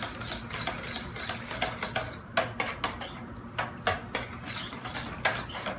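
A spoon stirring a thick, creamy fruit salad in a large mixing bowl, with irregular clicks and knocks of the spoon against the bowl that come sharper and more spaced out from about halfway in.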